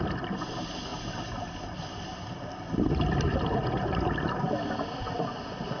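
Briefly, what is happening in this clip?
Scuba divers' regulator breathing and exhaled air bubbles, heard underwater through the camera housing.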